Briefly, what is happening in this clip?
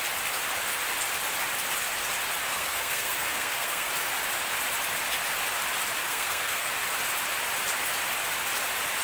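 Steady rain falling on a lawn, leaves and puddles: an even hiss with occasional faint drop ticks.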